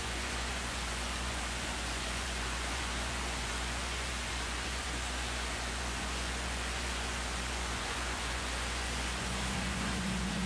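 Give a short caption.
Aquarium water circulation running: a steady rush of flowing water over a low pump hum.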